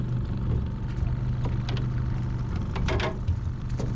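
Boat outboard motor running steadily at trolling speed, a low even hum, with scattered knocks on the boat and a short scraping rattle about three seconds in.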